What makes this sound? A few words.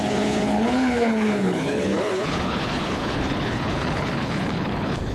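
motorcycle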